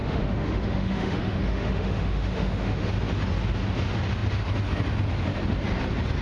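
Freight cars of a long mixed train (boxcars and autoracks) rolling steadily past at close range: a continuous low rumble of steel wheels on the rails.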